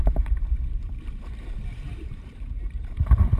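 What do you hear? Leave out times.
Sea water sloshing and splashing against the boat's side beside a hooked blue marlin, over a steady low rumble, with several sharp knocks.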